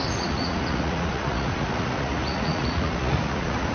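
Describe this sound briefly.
Steady rush of the stream flowing through the rocky gorge.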